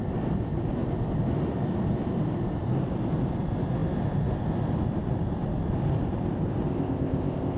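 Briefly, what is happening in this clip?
Motorbike engine running steadily at road speed, with heavy wind noise on the microphone.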